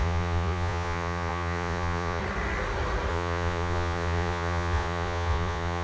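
South Western Railway passenger train passing, a steady rumble and rush of its wheels on the rails.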